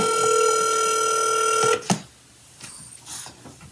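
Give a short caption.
Ringback tone of an outgoing phone call playing over a smartphone's speakerphone.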